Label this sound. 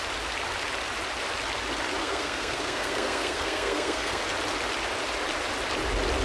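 rain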